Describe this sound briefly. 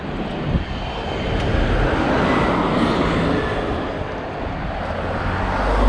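Road traffic passing close by: cars and vans going by one after another, each a swell of tyre and engine noise that rises and fades. The loudest pass.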